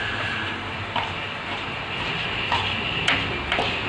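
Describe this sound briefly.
A spatula scraping flour out of a plastic bowl and tapping against it.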